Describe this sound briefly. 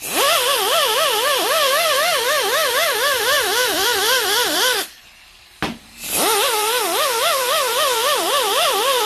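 Air die grinder with an abrasive stone whining and hissing as it sands the band surface of a 4L60-E reverse/low-reverse drum, its pitch wavering with the load.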